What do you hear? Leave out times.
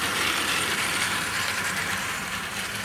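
Battery-powered knockoff TOMY-style plastic Thomas toy locomotive running on plastic track: its small motor and gears whir with a rattly clatter.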